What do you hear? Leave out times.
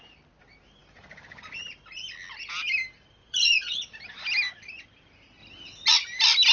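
Rainbow lorikeets chattering and screeching in a flock, in short scattered calls.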